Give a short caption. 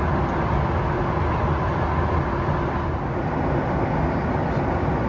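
Steady cabin noise inside a Boeing 737 MAX 8 in flight: a loud, even rumble of airflow and its CFM LEAP-1B engines, shifting slightly in tone a few times.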